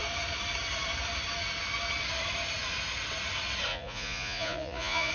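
Huina remote-control excavator's electric motors and gearboxes whirring steadily as it drives on its tracks, cutting out briefly twice, about three and a half and four and a half seconds in.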